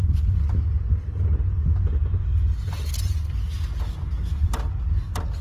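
Engine oil dipstick being wiped with a rag and slid back into its tube, several clicks and scrapes, over a steady low rumble.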